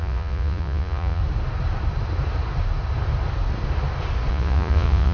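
Train rumbling, a steady deep rumble with a hiss above it that cuts in suddenly and grows slightly louder toward the end.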